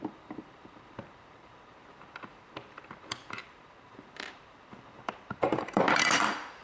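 Small clicks and scrapes of a screwdriver backing the screw out of a plastic wall-outlet cover plate, and of the plate being lifted off. About five and a half seconds in comes a louder clatter of hard plastic and metal lasting about a second.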